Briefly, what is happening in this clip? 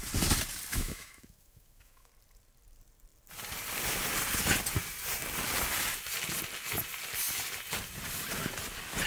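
Rustling, shuffling and light knocks of someone moving about inside a tent.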